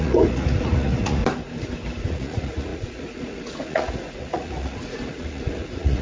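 Thick apple shake poured from a plastic blender jar into a plastic cup, with a few short glugs and light plastic knocks. A low rumble drops away about one and a half seconds in.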